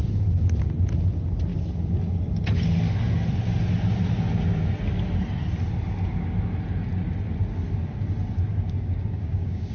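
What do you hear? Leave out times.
Car engine and road rumble heard from inside the cabin as the car creeps forward.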